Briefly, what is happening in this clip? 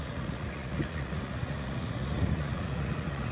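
Kubota M6040SU tractor's diesel engine running steadily under load while it drags a rotary tiller through flooded paddy mud. Wind buffets the microphone in gusts.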